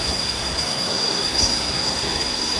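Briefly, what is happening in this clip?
Insects chirping as a steady high-pitched drone.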